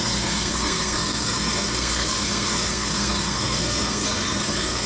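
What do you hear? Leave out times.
Kitchen tap running steadily into the sink while raw chicken legs are rinsed under it.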